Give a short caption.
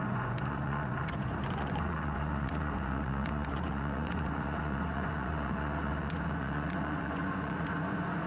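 Yamaha Grizzly 700 ATV's single-cylinder engine running while cruising along a road.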